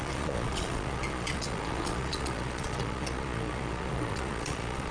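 Small plastic clicks and taps of LEGO pieces being handled and pressed together, scattered and faint, with one sharper click near the end, over a steady low hum.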